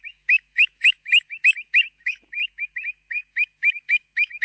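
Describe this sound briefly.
Pied avocet calling.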